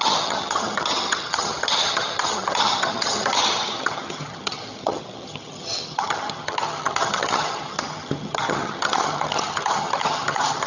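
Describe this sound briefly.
Table tennis rallies.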